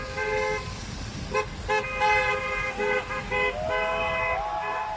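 Several vehicle horns honking at once in long, overlapping blasts, with a few short toots a couple of seconds in, over a low traffic rumble.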